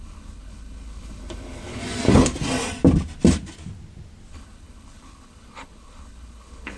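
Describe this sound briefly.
Handling of carved wooden kuksa cups.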